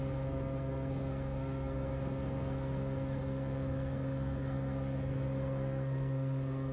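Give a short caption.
Cessna 180's six-cylinder Continental O-470 engine and constant-speed propeller at full takeoff power, a steady drone heard from inside the cockpit during the takeoff roll.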